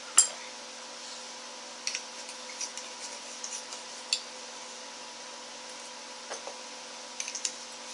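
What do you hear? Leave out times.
Scattered small clicks, taps and light scrapes of light bulbs being handled and twisted into the sockets of an antique three-bulb lamp. The clicks come sparsely.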